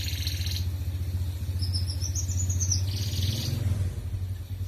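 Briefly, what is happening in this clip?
Canary singing in repeated phrases of high trills and whistled notes.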